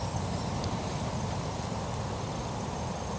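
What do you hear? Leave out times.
Steady outdoor background noise across an open field, even in level throughout, with faint thin high-pitched tones heard a few times.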